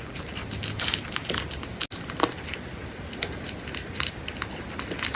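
A kitten crunching dry kibble: a faint, quick, irregular run of small crisp crackles as it chews.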